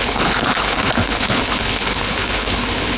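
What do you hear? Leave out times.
Washed rice and chopped onion frying in oil in a pot: a soft steady sizzle with scattered light crackles.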